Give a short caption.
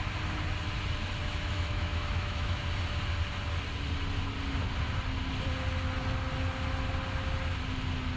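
Sport motorcycle cruising at highway speed: steady wind rush on the microphone over the engine, whose note holds and shifts only slowly.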